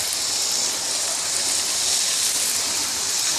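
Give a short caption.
Cornmeal-and-flour-breaded catfish pieces shallow-frying in vegetable oil on a Blackstone steel flat-top griddle: a steady sizzle.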